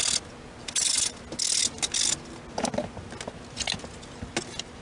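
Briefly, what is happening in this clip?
Workbench handling noises from sheeting a balsa model fuselage: scattered light taps and clicks as balsa strips and small tools are picked up and put down.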